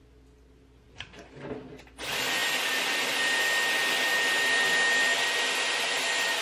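Dyson Airwrap hair styler blowing air through its curling barrel: a steady rush of air with a high motor whine. It switches on about two seconds in and cuts off abruptly near the end, after a few faint handling sounds.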